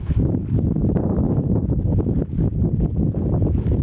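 Wind buffeting the microphone: a loud, uneven low rumble that rises and falls.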